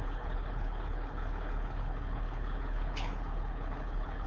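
Steady low drone of an idling heavy engine, with one short sharp metallic click about three seconds in as the wrench works the oil drain plug.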